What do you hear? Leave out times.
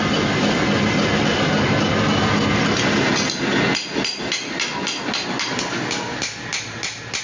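Hand hammer striking a steel brick-trowel blade on a small steel anvil block.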